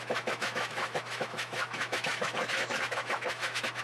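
A fork scraping and clicking against a plastic mixing bowl in quick, irregular strokes as butter and sugars are mashed and creamed together with the back of the fork.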